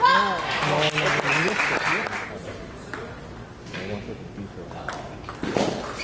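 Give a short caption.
Table tennis rally: the celluloid ball clicks off the paddles and the table again and again.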